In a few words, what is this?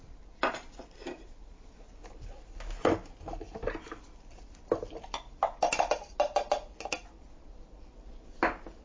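food processor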